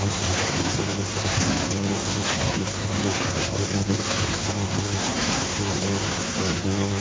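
Ultrasonic cleaning tank running, with its liquid churned into fine bubbles: a steady low hum under a hiss of agitated water, and a faint high whine.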